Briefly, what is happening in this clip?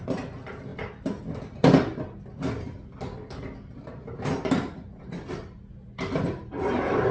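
A kitchen drawer being rummaged through: utensils clattering and knocking.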